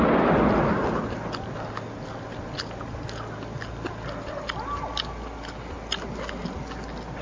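A person eating braised donkey bones by hand, biting and chewing the meat off the bone. A loud rushing noise in the first second or so fades out, followed by quieter chewing with scattered small clicks and smacks.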